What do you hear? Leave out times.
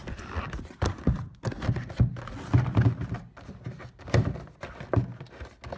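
Cardboard packaging sleeve being handled and slid off a hard plastic carrying case: scraping, rustling and sharp knocks, busy for most of the time.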